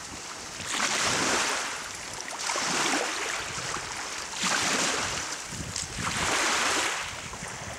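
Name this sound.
waves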